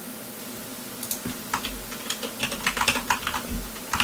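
Computer keyboard typing: a faint, uneven run of quick key clicks from about a second in, after a single click at the start.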